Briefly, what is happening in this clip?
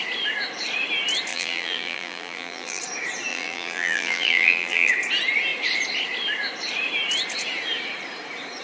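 Many birds chirping and singing together in a busy chorus of short tweets and quick sweeping calls, over a steady background hiss.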